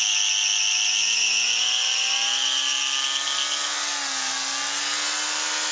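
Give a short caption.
Yamaha Fazer 600's inline-four engine held at high revs through a burnout, the rear tyre spinning on paving.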